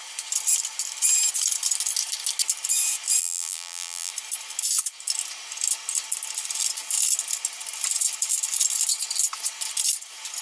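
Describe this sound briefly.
Sped-up clatter of a Sony stereo system being taken apart by hand: a dense run of clicks, knocks and rattles from loose metal brackets, screws, plastic parts and circuit boards against the steel chassis, with a couple of brief quieter pauses.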